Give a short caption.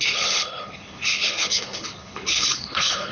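Ink-coloured chalk scratching and rubbing on a slate in many short, irregular strokes as letters are written.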